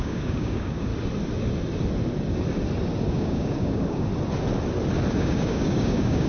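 Wind buffeting the microphone over the wash of breaking surf, swelling a little just past the middle.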